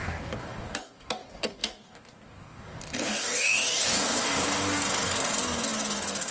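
A few sharp clicks as a ball valve on the vapour line is turned. Then a power drill on the flywheel nut spins a 4.5 hp lawn mower engine rigged to run on diesel vapour from an ultrasonic transducer. The loud whine rises and then falls, and near the end the engine starts firing in quick, uneven pulses.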